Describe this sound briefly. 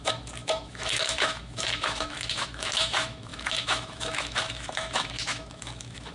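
Foam-bead slime being squeezed and kneaded by hand: a few sharp pops and clicks.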